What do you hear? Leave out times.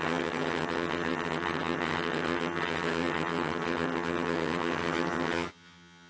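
Riding pillion on a motorcycle taxi.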